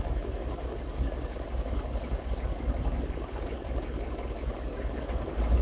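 Classic Chevrolet Nova's engine running at low speed as the car rolls slowly past, a steady low rumble with a quick, even beat that grows louder near the end.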